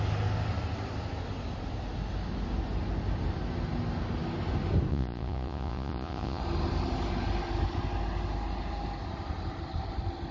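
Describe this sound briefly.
City buses driving through a bus interchange.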